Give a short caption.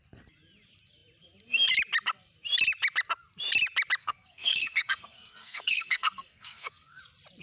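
Grey francolin calling.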